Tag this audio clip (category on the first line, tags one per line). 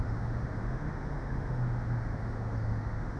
Soundscapes > Nature
artistic-intervention
natural-soundscape
field-recording
modified-soundscape
alice-holt-forest
soundscape
Dendrophone
data-to-sound
sound-installation